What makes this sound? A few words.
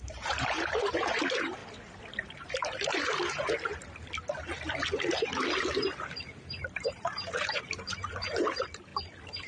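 water splashing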